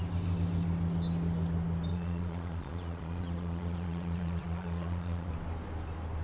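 Outdoor ambience of faint, scattered bird chirps over a steady low hum.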